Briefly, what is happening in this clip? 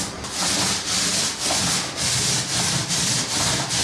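Paint roller loaded with wet paint being rolled up and down a wall.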